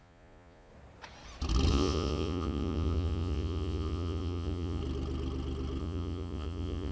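Alfa Romeo Giulia Quadrifoglio's 2.9-litre twin-turbo V6, fitted with a decat custom exhaust, starting up. The revs flare briefly, then settle into a steady idle.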